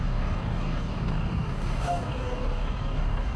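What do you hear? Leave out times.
International 4300 truck's diesel engine idling steadily after start-up.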